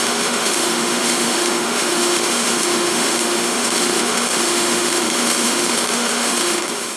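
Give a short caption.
Wire-feed welding arc crackling and sizzling steadily on sheet steel.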